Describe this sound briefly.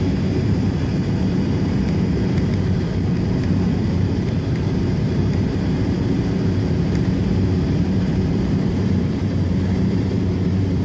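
Cessna 208 Caravan's Pratt & Whitney PT6A turboprop and propeller running at high power through the takeoff and climb-out, heard from inside the cabin: a steady, loud low drone with a thin high whine above it.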